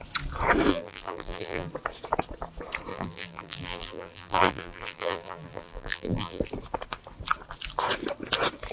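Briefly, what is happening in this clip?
Close-miked eating of a soft crepe 'towel roll' cake: irregular bites and wet chewing mouth sounds, with louder bites now and then.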